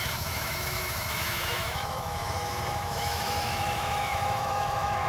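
Huina 580 RC hydraulic excavator running: a steady electric whine from its motor and hydraulic pump, with tones that bend up and down as the arm lifts and swings the bucket.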